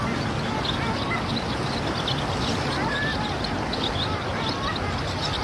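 A flock of long-tailed ducks calling, many short up-and-down calls overlapping one another without pause, over a steady low rushing noise.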